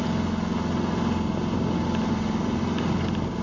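Tanzer 26 sailboat's motor running steadily under way, a constant low drone, with wind and water noise around it.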